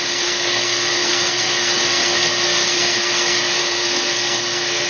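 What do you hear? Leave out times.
CNC cylindrical grinder straight-grinding a steel shaft under a flood of coolant: the steady hiss of wheel and splashing coolant, with a constant hum and a high whine from the machine's spindle and drives.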